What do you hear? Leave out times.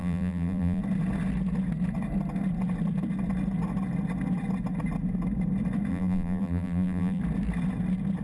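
Mitsubishi Lancer Evolution X rally car's turbocharged four-cylinder engine running hard at speed, heard from inside the stripped cabin, loud and steady. Constant tyre and underbody rumble from the gravel road runs under it.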